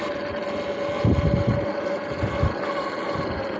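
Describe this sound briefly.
Electric bike motor whining under way, its pitch rising and falling as speed changes, over irregular knocks and rumbles from the bike bouncing across rough grass.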